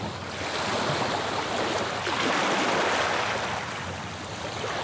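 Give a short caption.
Ocean surf.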